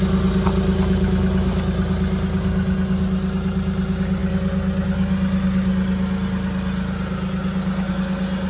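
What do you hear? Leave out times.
A 1997 Mitsubishi Minicab kei truck's small three-cylinder engine idling steadily.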